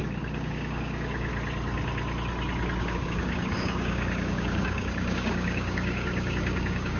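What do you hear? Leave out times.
Kioti CK25 tractor's three-cylinder diesel engine idling steadily, heard up close over the open engine bay, on a test run after its oil cooler was replaced.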